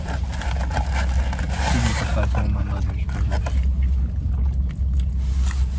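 Someone chewing fried food, with small clicks and light rustling of food and packaging, over a steady low hum inside a car.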